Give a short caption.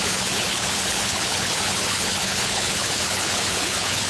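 Steady rushing noise like running water, even throughout.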